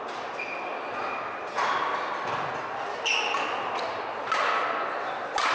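Badminton rally in a large hall: five sharp racket hits on the shuttlecock, about a second to a second and a half apart, each ringing on in the room, the loudest near the end. Short high squeaks of shoes on the court floor come between the hits.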